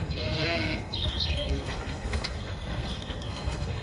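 Zwartbles sheep bleating faintly, one call in the first second and a weaker one near two seconds in.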